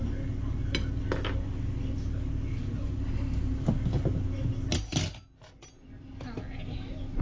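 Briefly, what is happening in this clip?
Kitchen clatter of a fork and skillet clinking on a glass-top stove over a steady low hum.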